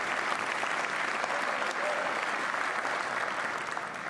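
An audience applauding, a dense steady clapping that begins to die away near the end.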